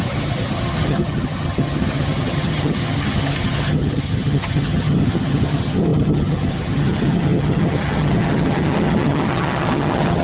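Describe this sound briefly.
Wind buffeting the camera's microphone.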